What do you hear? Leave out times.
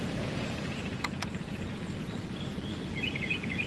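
Outdoor ambience: a steady low rumble of wind or distant surf.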